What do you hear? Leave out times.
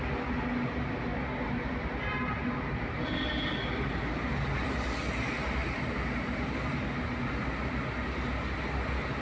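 Steady, loud road and engine noise of a vehicle driving through a road tunnel, heard from inside the cabin.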